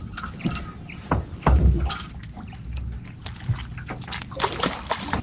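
Irregular knocks and clatter on an aluminium dinghy and light water splashing as a hooked whiting is brought up out of the water and into the boat, with a few dull thumps about two seconds in.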